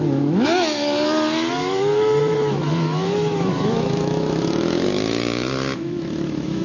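Racing ride-on lawn mowers' engines running hard as they pass. Several engines sound at once, and one rises sharply in pitch about half a second in as it revs up out of the corner.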